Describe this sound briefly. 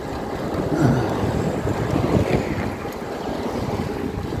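Wind rushing over the microphone and road noise from a moving e-bike.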